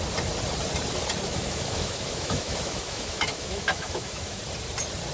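Steady rushing noise close to the microphone, with a few sharp clicks about three and a half and four seconds in.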